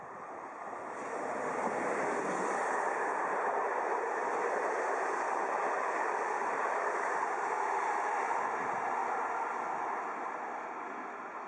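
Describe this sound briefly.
Electric trains passing on the line.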